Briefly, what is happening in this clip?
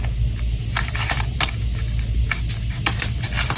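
Paper stickers being peeled from their backing sheet and sticker-book pages handled: scattered small crackles and clicks.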